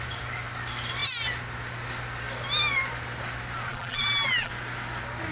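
A young kitten, a quarter Siamese, mewing four times in short, high-pitched cries, the first and loudest about a second in.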